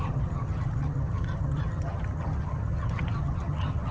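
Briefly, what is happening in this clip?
Waterfowl calling: a run of short, repeated honking calls, many overlapping, over a steady low rumble.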